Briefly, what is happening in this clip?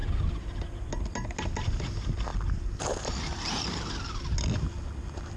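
Loose gravel crunching and scraping close to the microphone in a series of sharp crunches.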